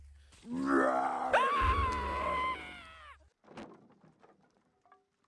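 A person's loud, drawn-out vocal cry that rises in pitch and then holds high for about a second, over a deep low rumble. It breaks off about three seconds in, and only a brief faint sound follows.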